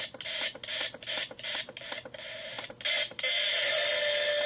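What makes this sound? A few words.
clock radio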